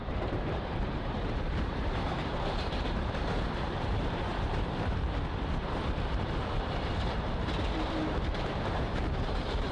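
Steady, loud rushing and rumbling of an EMU train running at speed alongside a freight train, heard from the EMU's open doorway, with heavy wind buffeting the microphone.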